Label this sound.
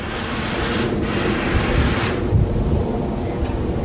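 roof nailing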